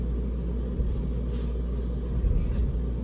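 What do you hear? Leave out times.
Steady low background rumble.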